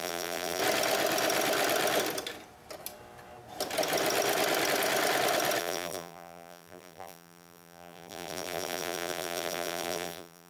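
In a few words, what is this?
sewing machine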